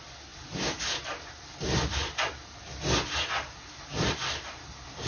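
Kitchen knife slicing through cabbage and knocking on a cutting board, six cuts at a slow, even pace of about one a second.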